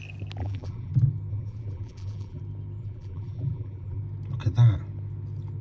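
A steady low hum, with a brief high tone at the very start and a couple of short soft sounds, one near the middle and one about four and a half seconds in.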